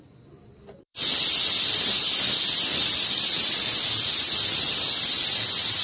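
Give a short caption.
Pressure cooker on a wood fire venting steam past its weight valve, the sign that it has come up to pressure.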